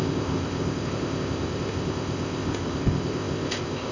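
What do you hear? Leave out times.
A steady mechanical hum, like a fan or similar appliance running, fills a small room. Over it come a few short taps and clicks from eating at the table, with a spoon and fingers against a plate and bowl.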